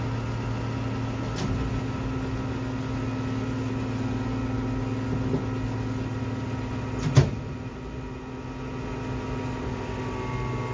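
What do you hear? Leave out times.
Automatic ramyeon cooking machine running with a steady hum while it dispenses hot water into a paper noodle bowl.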